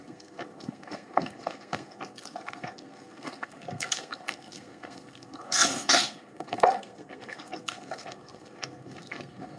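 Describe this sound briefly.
Close-up eating sounds: chewing, lip smacks and gnawing on braised oxtail.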